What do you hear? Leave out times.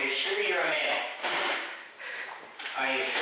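Indistinct voices in short bursts.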